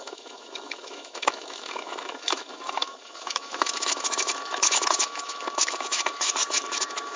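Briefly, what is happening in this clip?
Tile-setting work noises.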